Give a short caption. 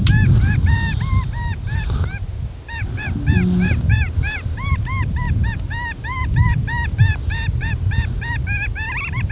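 A flock of geese honking, many short calls overlapping continuously, over a loud low rumble of wind on the microphone.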